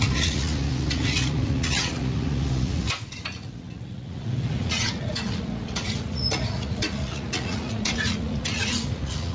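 Steel spatula scraping and clanking on a flat iron tawa griddle as chopped meat for taka tak sizzles in liquid, with irregular sharp clinks over a continuous sizzle. A steady low hum runs underneath, and the clanking eases off briefly about a third of the way in.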